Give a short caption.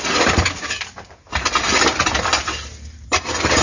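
Metal shovel scraping and scooping stony dirt, with gravel and small rocks clinking.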